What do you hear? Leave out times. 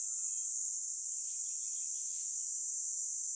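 A steady, high-pitched insect chorus trilling without a break, with a few faint chirps and calls over it.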